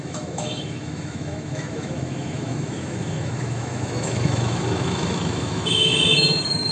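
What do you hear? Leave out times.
Street traffic noise building up as a heavy vehicle passes.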